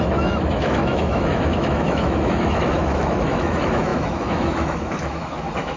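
Meitetsu electric train rolling across a steel truss bridge: a loud, steady rumble of wheels on rail with a few sharp clacks, easing slightly near the end.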